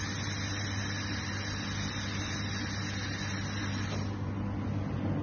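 Handheld fiber laser welding gun firing at low power on a metal plate: a steady hiss that cuts off suddenly about three-quarters of the way through as the beam stops, leaving a steady low hum.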